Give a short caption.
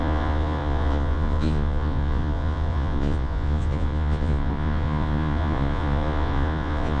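Steady wind rush and road noise on the microphone of a camera carried on a road bike at riding speed.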